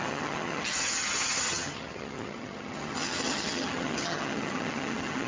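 Two bursts of compressed air hissing at a pneumatic tyre-changing machine: a loud one about half a second in and a weaker one near the middle, over a steady low rumble in the shop.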